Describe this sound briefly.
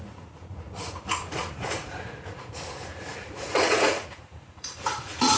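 Scattered scrapes, rustles and knocks of work on a vinyl lino sheet being trimmed and handled at its edge.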